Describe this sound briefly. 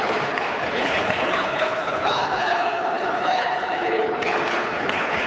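Crowd hubbub in a large sports hall: many voices overlapping and calling out at once, with a few dull thuds among them.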